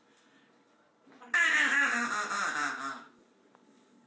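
A duck call sounded as one loud, fast run of wavering quacks that starts suddenly about one and a half seconds in and lasts a little under two seconds.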